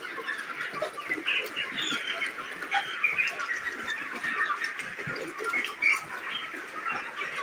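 A flock of broiler chickens chirping and peeping continuously while feeding, many short high calls overlapping into a steady chatter, with a few scattered small clicks.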